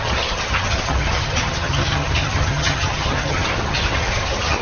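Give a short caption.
Steady rain pattering, a dense crackle of small drops that runs on evenly.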